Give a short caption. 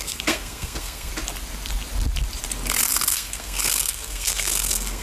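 A kitten gnawing and biting into a small fish, with irregular crunches over a steady low hum.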